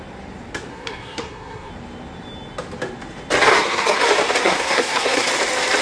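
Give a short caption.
Electric blender grinding fresh coconut, green chillies, cumin and curry leaves with a little water into a fresh coconut-milk paste.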